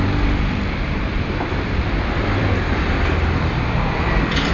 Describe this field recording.
Starting from convenience store, Out of the shop walked across, Binaural recordings